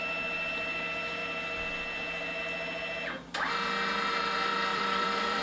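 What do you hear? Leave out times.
Brother MFC-7840W multifunction printer making a copy. A few clicks and a short beep come first.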